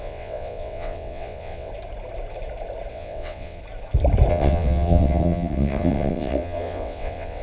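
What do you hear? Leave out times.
Muffled underwater water noise with a few faint clicks.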